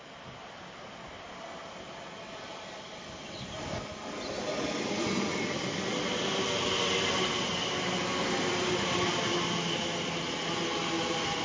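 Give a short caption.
A Class 345 Aventra electric multiple unit pulls into the platform. It runs at close range, its electric whine and hum falling slowly in pitch as it slows.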